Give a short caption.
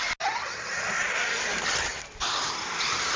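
Radio-controlled cars running on a dirt track, their motors whining up and down in pitch as they accelerate and slow.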